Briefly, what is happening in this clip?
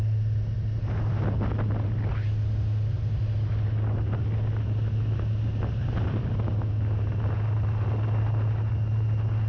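Motorcycle engine running at a steady pitch, holding a constant cruising speed, with wind noise rushing over the microphone.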